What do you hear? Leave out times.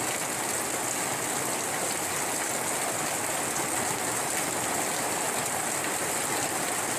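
Heavy rain falling steadily, a dense, even hiss.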